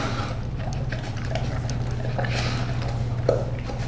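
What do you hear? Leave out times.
Doberman eating a wet raw-meat meal from a ceramic bowl: irregular wet smacks, chewing and licking as it laps up the food.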